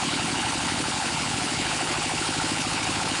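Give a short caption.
Large band sawmill running, a continuous machine drone with the saw blade's steady hiss.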